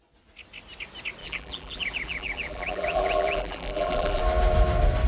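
A steam locomotive's chord whistle blows, a short blast about three seconds in and then a long one that carries on, over a low rumble of the train that grows louder. A quick series of high chirps runs through the first few seconds.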